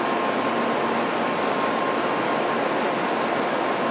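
Steady rushing hiss with a faint high-pitched hum running through it, typical of air-conditioning or machinery noise on a Shinkansen station platform.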